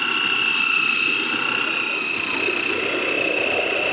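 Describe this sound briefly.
Electric drill driving a long blending shaft through watermelon flesh in a large aluminium pot.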